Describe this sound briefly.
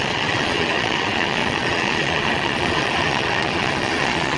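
Freight train passing.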